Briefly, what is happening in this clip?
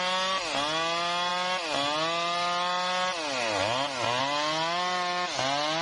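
Stihl MS 382 two-stroke chainsaw cutting wood.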